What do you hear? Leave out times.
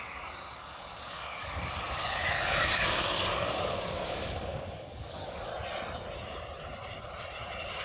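Radio-controlled model jet flying overhead with a steady high-pitched whine.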